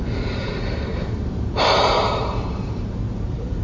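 A woman's breathing: a faint breath early on, then a louder, rushing breath about two seconds in that lasts under a second.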